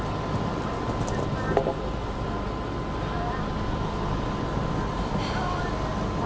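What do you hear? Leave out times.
Steady wind rumble on the microphone over outdoor arena background, with faint distant voices and a constant thin high tone throughout.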